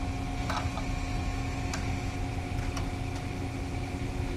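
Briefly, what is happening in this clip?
Steady hum of industrial plant machinery, with low rumble and several constant tones, plus a few light clicks as wires are handled.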